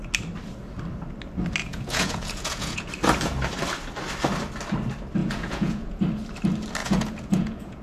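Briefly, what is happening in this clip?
Handling noise from loading an airsoft revolver: small clicks and knocks as plastic BBs are pressed into its metal cartridge shells, with crunching of the styrofoam packaging.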